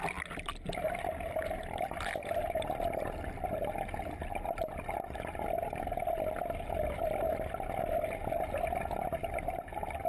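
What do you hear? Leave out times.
Muffled underwater pool noise heard through an action camera's waterproof housing.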